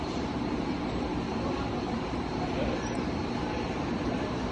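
Steady low vehicle rumble with a faint constant hum, no distinct events.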